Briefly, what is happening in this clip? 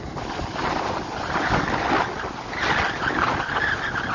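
Surf washing on the shore and wind buffeting the microphone.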